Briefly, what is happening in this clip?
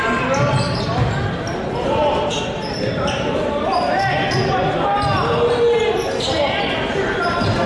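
Basketball game in a gym: the ball bouncing on the hardwood amid indistinct voices of players and spectators, echoing in the large hall.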